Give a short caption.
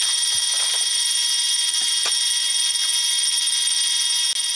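Old 14.5-inch South Bend lathe running, turning a cast-iron brake disc as the tool takes a skim cut across its face. It makes a steady high-pitched whine and hum.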